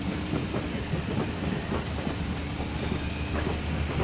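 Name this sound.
train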